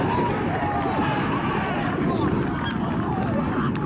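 Young footballers and substitutes shouting and cheering all at once, many overlapping voices, celebrating a goal.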